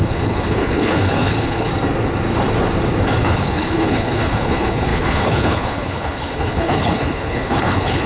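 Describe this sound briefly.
JR West 207 series electric train heard from the driver's cab: a steady electrical hum while it stands.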